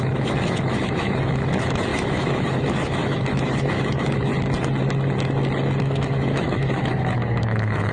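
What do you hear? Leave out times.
Formula 1 tunnel boat's racing outboard engine running flat out at race speed, with a steady drone.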